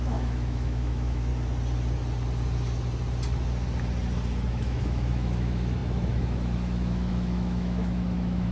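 A semi truck's diesel engine idling: a steady low hum, with one of its notes growing stronger about six seconds in.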